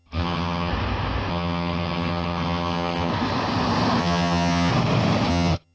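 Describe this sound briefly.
Heavy tractor-trailer trucks passing at highway speed: a steady rush of tyre and engine noise that swells as a truck draws near.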